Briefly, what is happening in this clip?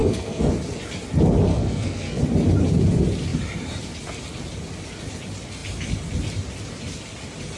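Steady heavy rain with a long roll of thunder.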